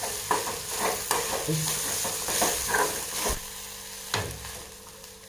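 Grated coconut, dried red chillies and shallots sizzling in coconut oil in a metal kadai, roasting for a ground curry paste, while a steel spoon stirs and scrapes them with repeated knocks against the pan. The stirring eases off about three and a half seconds in, leaving a quieter sizzle and one more knock.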